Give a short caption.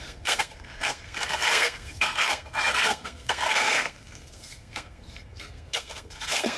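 Snow shovel blade scraping and chipping at ice on pavement in repeated strokes.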